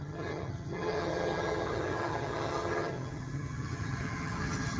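Norfolk Southern AC44C6M diesel locomotive's air horn sounding a chord of several tones, warning at the grade crossing: two brief breaks, then a long blast that stops about three seconds in. The locomotive's engine and wheels then run loudly as it passes close by.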